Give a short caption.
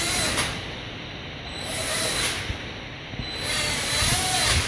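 Small toy drone's motors whirring in several short bursts, starting and stopping as it moves about on a wooden floor.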